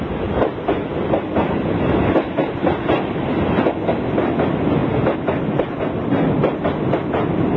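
Freight train wagons (container flats, then tank wagons) rolling past, their wheels clattering over the rail joints: a steady rumble with a regular run of sharp clacks, a few a second.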